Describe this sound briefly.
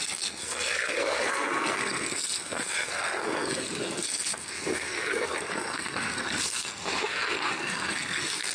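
Liquid anti-termite chemical spraying from a hose lance and spattering onto bare soil, an uneven hiss that swells and fades.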